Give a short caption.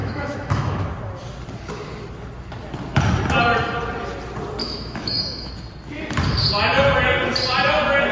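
Basketball bouncing on a gym floor during play, with voices of players and spectators echoing through the large hall.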